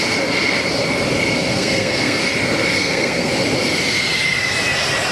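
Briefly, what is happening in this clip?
F-4EJ Phantom jet engines idling.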